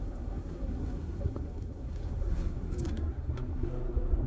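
Steady low rumble of wind buffeting the microphone outdoors as a storm passes, growing louder near the end, with a few faint clicks.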